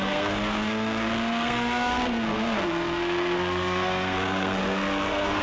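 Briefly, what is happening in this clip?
Promocional 850 race car's small Fiat four-cylinder engine heard from on board, running loud.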